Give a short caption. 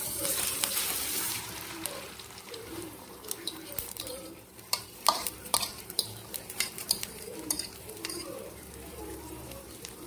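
Beaten egg, potato and onion mixture poured into hot oil in a non-stick frying pan.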